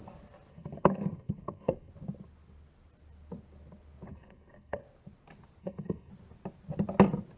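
Clear plastic cover over a small solar panel being handled on a box lid: a run of irregular knocks, taps and plastic rattles as it is lifted, tilted and set back down, loudest about half a second in and again near the end.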